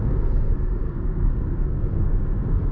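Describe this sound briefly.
Steady low rumble of a car driving along a road: tyre and engine noise.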